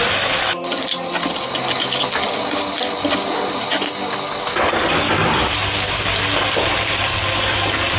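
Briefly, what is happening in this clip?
Chicken pieces and cherry tomatoes sizzling in oil in a pot, stirred with a wooden spatula, with a few knocks of utensils against the pot.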